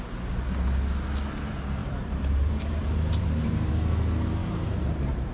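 Street traffic: a motor vehicle's engine running close by, a low rumble that grows louder through the middle and eases off near the end.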